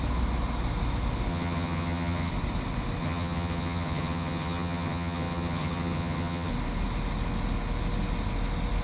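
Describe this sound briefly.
Northern class 195 diesel multiple unit standing still with its underfloor diesel engines idling.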